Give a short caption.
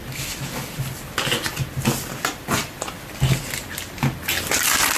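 Scattered soft taps of trading cards being laid on a wooden table.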